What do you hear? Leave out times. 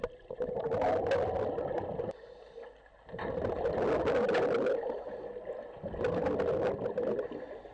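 A diver breathing underwater through a scuba regulator.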